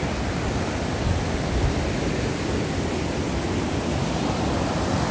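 Mountain stream rushing over rocks and small rapids: a steady, even rush of white water.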